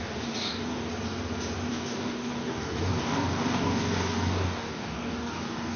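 Steady hum of road traffic, with one vehicle's engine louder for about a second and a half midway.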